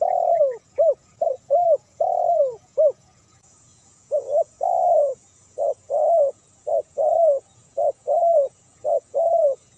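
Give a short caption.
Spotted dove (tekukur) cooing: repeated phrases of low coos, one after another with short pauses. This is a clean, edited call recording used to lure and set off doves into calling.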